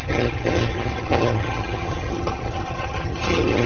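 Car engines running at low speed with a deep, steady rumble. Several short rising revs come early and again near the end.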